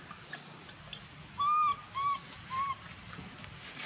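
Baby macaque giving three short, high coo calls, each rising and falling in pitch, the first the longest and loudest: an infant calling for its mother to nurse.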